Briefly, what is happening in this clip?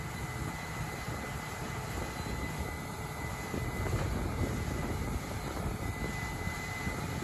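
Case IH 8250 Axial-Flow combine harvesting corn: its diesel engine and threshing machinery run under load in a steady, even drone, with a thin steady whine over it.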